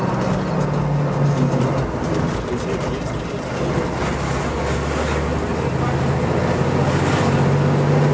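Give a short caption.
Inside the cab of a 2014 Seagrave Marauder fire engine under way: the diesel engine runs with its note shifting up and down in pitch a few times, over steady road and tyre noise.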